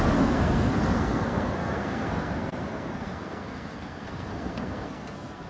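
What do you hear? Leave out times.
Ocean surf.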